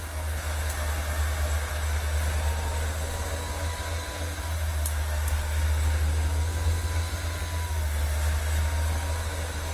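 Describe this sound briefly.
AirCraft PowerGlide cordless hard floor cleaner running, its twin pads spinning against cushioned vinyl flooring: a steady low hum with a thin wavering whine above it. The hum swells and eases several times as the machine moves about.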